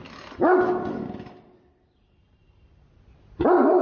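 A dog barking: one bark about half a second in, then two quick barks near the end.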